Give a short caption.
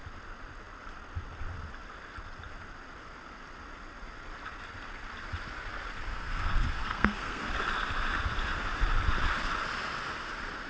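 Whitewater rapids rushing around a kayak as it runs them, with scattered dull low thumps.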